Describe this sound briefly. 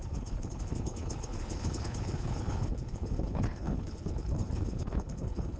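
Dirt bike engines running at low revs as the bikes crawl along a narrow trail, the nearest the rider's own Beta Xtrainer 300 two-stroke, with a fine even ticking over a steady low rumble.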